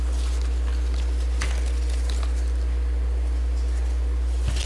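Steady low electrical hum in the microphone's sound, with faint steady higher tones over it and a couple of faint clicks, one early and one near the end, while the lectern speaker is silent.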